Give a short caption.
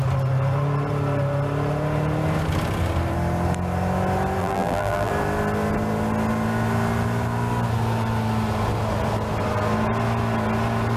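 Caterham Seven race car's four-cylinder engine at full throttle, heard from the open cockpit, revving up from about 3,500 to nearly 7,000 rpm as the car accelerates out of a corner. Its pitch climbs steadily, with wind rushing past.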